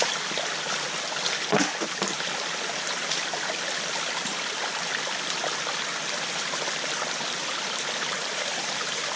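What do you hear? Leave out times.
Small stream running steadily over stones, a constant rushing trickle. A few sharp knocks sound over it.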